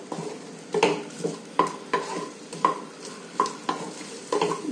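Wooden spatula stirring and scraping through fried vegetable manchurian balls in sauce in a nonstick frying pan, about two or three strokes a second, over the sizzle of the pan on the heat.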